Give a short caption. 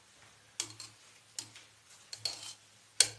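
A spoon scraping and rubbing inside a steel ghee container, digging out ghee in about seven short scrapes.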